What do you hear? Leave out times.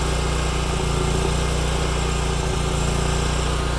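Kubota Z122R zero-turn mower engine running smoothly with the choke off, now that a new fuel filter has cured its fuel starvation.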